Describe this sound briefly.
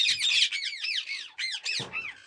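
Indian ringneck parakeets screeching in rapid, overlapping bursts of high, arching calls.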